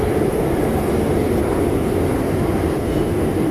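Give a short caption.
Bombardier R142 subway train running at speed through a tunnel between stations: a loud, steady rumble of wheels on rail and traction motors.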